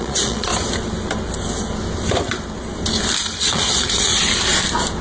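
Items being moved about inside a refrigerator: containers knock on the shelves, sharply once a little over one and a half seconds in and again about a second and a half later. Then a cardboard box scrapes as it is slid off the shelf. A steady low hum lies under it.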